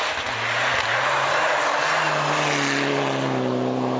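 Rally car engine at high revs. Its pitch steps down briefly near the start, as at a gear change, then it holds a steady, loud note, with road noise beneath.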